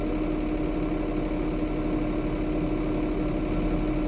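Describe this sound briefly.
An engine idling steadily, heard from inside the tractor cab.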